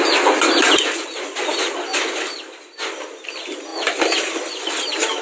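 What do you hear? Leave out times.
Chickens clucking on and off.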